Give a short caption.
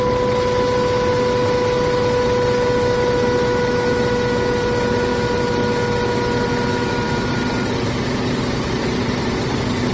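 Scania R450 truck's 13-litre inline-six diesel engine idling steadily.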